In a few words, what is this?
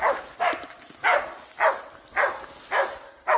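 dog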